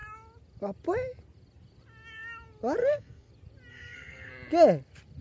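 A cat meowing several times in short calls that swoop in pitch, the loudest one near the end falling steeply.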